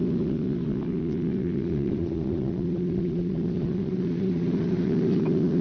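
Sightseeing helicopter running close by, a steady low hum of engine and rotor that holds one pitch.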